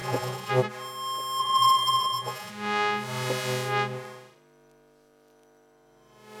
Passage Pierre-Adrien Paris, Besançon, France - DAB
micro Elektrosluch 3+
Festival Bien urbain
Jérome Fino & Somaticae